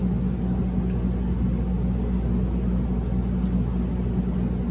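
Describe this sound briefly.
Steady low hum with an even hiss over it, and a few faint mouth clicks from chewing fried fish.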